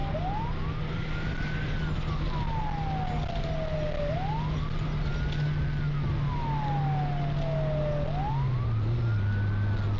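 Fire truck's siren wailing from inside the cab: each cycle rises quickly and falls slowly, repeating about every four seconds. Under it the truck's engine runs with a steady drone, and its note drops about eight seconds in.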